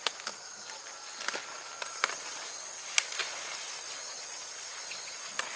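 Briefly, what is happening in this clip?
Leafy vegetable plants being picked by hand: a scattered run of sharp snaps and rustles as stems break and leaves are handled, over a steady high insect drone with a few short bird chirps.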